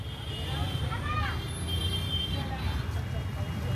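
Street ambience: a steady low rumble of road traffic, with a distant voice speaking briefly about a second in.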